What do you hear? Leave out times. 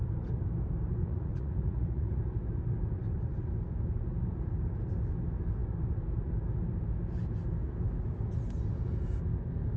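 Steady low rumble of tyre and engine noise from inside a car cabin cruising at motorway speed.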